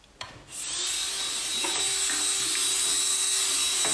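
Electric manicure drill (e-file) starting up about half a second in, then running steadily with a whirring hiss as the rotating bit files along the fingernail and cuticle.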